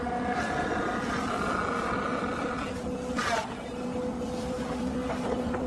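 Wood thickness planer running with a steady whine while a board feeds through it and the cutterhead shaves it. About three seconds in there is a brief, louder rasp.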